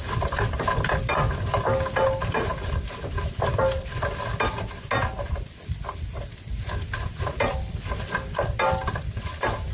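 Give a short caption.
A wooden spatula stirs toasting bread cubes in a nonstick frying pan, making irregular clacks and scrapes, and the pan rings briefly after each knock.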